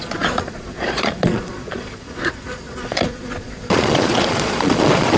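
Small clicks and crinkles of eating from a foil food pouch, over a faint insect buzz. About four seconds in, this cuts abruptly to an even, steady hiss.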